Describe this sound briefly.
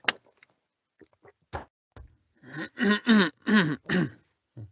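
A few sharp clicks and knocks.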